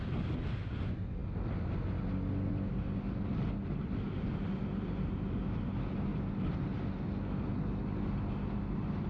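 Motorcycle engine running at steady revs while riding along at road speed, with wind rushing over the microphone.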